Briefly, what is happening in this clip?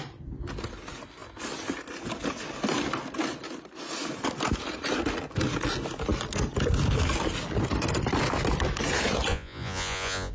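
Toy packaging being handled and opened: a cardboard box and a clear plastic bag of toy train parts, with continuous crackling, crinkling and scraping.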